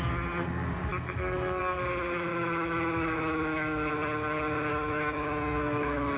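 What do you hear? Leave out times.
Rotary tool with a small cutting disc on a flex-shaft handpiece, whining as it cuts into a scale model car's body.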